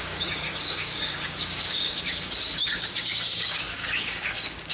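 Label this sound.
bird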